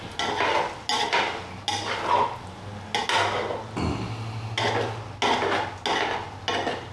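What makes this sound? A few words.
spatula stirring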